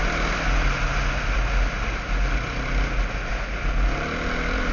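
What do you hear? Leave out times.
Single-cylinder four-stroke quad bike engine running under way, its pitch rising and falling as the throttle opens and eases, with a heavy low rumble of wind on the microphone.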